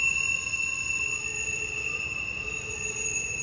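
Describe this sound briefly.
Wheels of an intermodal freight train's trailer-carrying flatcars squealing against the rail as the cars roll through a tight curve, a steady high-pitched tone with several overtones over the low rumble of the wheels.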